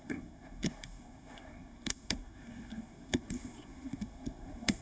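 A few faint, sharp clicks and light knocks, about five spread over several seconds, against quiet room noise.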